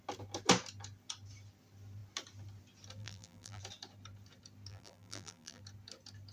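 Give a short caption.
Hand screwdriver driving screws into a wooden cot frame: a run of light, irregular clicks and ticks as the screws are tightened, with a few sharper knocks.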